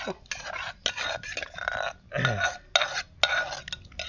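A metal spoon scraping and stirring inside a clay mortar, working loose the leftover pounded curry paste, in a series of short rasping strokes with brief pauses between them.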